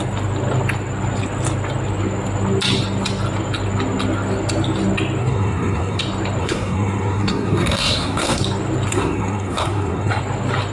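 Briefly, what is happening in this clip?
Close-up eating sounds: scattered soft clicks and smacks of chewing and of fingers picking at food.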